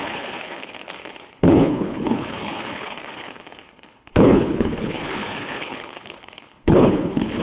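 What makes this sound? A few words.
firework cake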